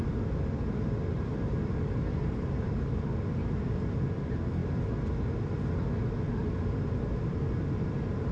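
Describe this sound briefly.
Steady cabin noise inside an Airbus A220 in flight: a deep, even rush of air and the hum of its Pratt & Whitney PW1500G geared turbofan engines, with a few faint steady tones above it.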